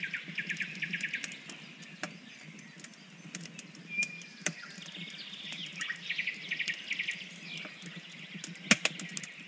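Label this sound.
birds and campfire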